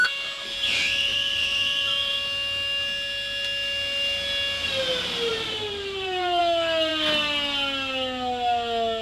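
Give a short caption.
Emergency siren sounding at a steady high pitch.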